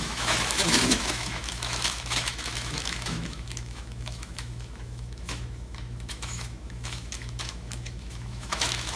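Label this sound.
puppies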